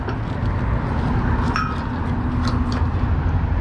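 A few light metallic clinks, one ringing briefly just under two seconds in, as a magnet-fishing magnet and the scrap stuck to it knock against the metal bridge railing, over a steady rumble of road traffic.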